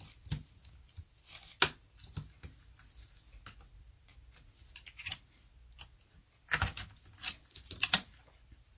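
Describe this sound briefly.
Small clicks, taps and scrapes of a plastic spudger and fingers working the CPU cooling fan loose from a laptop's plastic and metal chassis and lifting it out. Sharp clicks come at irregular intervals.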